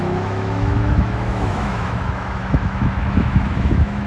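A 2007 Chevy Tahoe's 5.3-litre V8 through a single Flowmaster Super 10 muffler, accelerating away; its note climbs briefly at first, then settles into a deep rumble.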